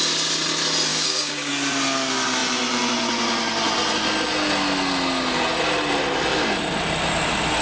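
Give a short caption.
Construction machinery engines running steadily.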